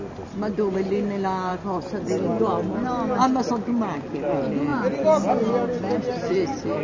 Orvieto, chiacchiere di fronte al duomo
Sundown gives the facade of Orvieto dome its final splendour. People get together at aperetivo time to chatter and look at this bewildering beauty.